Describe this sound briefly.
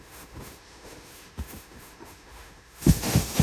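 Handling of a self-inflating sleeping pad and its nylon stuff sack: scratchy rustling of fabric with scattered light clicks and taps as the pad is pulled out and unrolled.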